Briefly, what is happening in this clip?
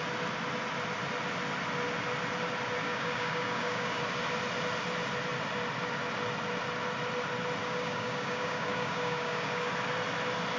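John Deere 8000R-series tractor and the Amadas peanut combine it pulls running steadily while picking peanuts: an even machinery drone with a constant whine.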